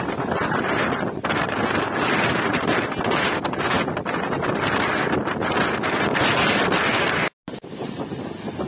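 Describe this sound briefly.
Strong wind buffeting the microphone over rough sea, with waves breaking against a seawall and surf washing onto a rocky shore.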